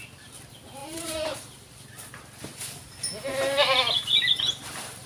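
A goat bleating twice: a short call about half a second in, then a louder, longer, quavering call near the middle.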